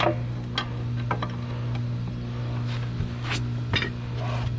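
Hand wrench working the blade bolt of an upturned Toro lawn mower: irregular sharp metallic clicks and clinks as the bolt is tightened by hand rather than with an impact wrench.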